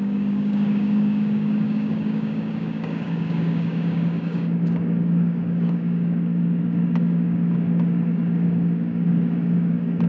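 Car engine droning at a steady cruise in gear, with tyre and road noise, heard from inside the cabin; the drone's pitch drops slightly about two and a half seconds in.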